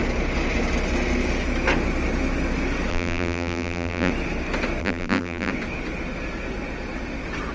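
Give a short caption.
Coupled TGM4 and TGM6A diesel shunting locomotives running as they roll slowly past.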